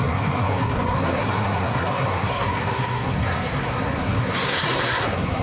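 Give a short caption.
Remote-control Cat 336D scale excavator working, a steady mechanical hum of its motors and hydraulic pump as it digs and swings its bucket.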